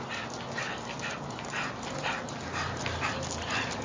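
Pit bull panting hard in quick rhythmic breaths, about two a second, as it strains forward on its leash.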